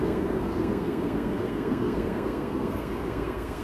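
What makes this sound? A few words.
background noise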